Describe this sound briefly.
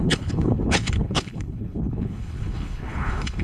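Ducks quacking: a quick run of short, sharp quacks.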